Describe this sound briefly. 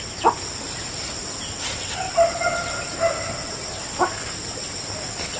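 Chickens clucking in a few short bursts of calls, with soft scrapes and taps of soil being scooped by gloved hands into cement flower pots.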